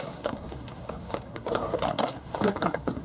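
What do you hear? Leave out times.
Handling noises of a young Spanish mackerel held in a plastic fish-grip tool: scattered small clicks and rattles.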